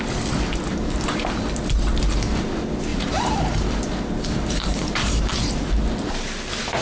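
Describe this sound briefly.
Kitchen knife chopping an onion on a wooden cutting board.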